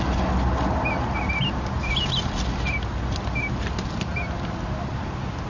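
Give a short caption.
Quail chicks peeping.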